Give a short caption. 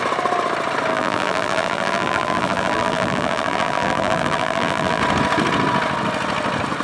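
Single-cylinder diesel engine of a Kubota RT155 walking tractor running hard under load as the tractor pulls through deep mud.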